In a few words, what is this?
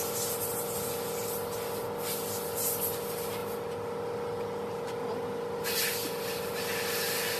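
router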